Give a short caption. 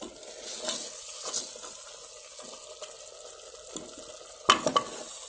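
Thick mutton masala sizzling steadily in an open aluminium pressure cooker, cooking down and releasing its oil, while a steel ladle stirs it and knocks against the pot now and then.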